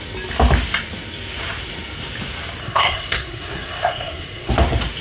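Gloved hand mixing salmon pieces with oiled, chopped vegetables and seasoning in a glass bowl: wet squelching and irregular clicks, a few louder ones.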